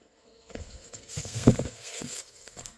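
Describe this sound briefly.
Handling noise from a phone being moved around among toys: a quick run of light taps, knocks and rustles.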